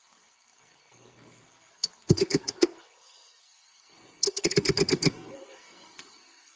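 Breathing through a BLUE3 Nemo hookah diving regulator just after its air supply has come on: two fluttering, rattling bursts of about a second each, a second and a half apart.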